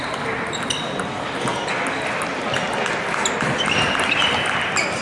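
Celluloid-style table tennis balls ticking on tables and bats around a large hall: many quick, irregular sharp taps from the rallies going on, denser in the middle.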